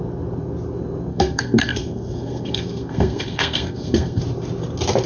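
Scattered clicks and knocks of kitchen utensils and containers being handled and set down, over a steady low hum.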